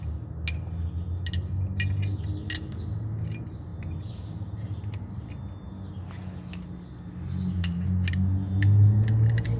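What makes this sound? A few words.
metal tools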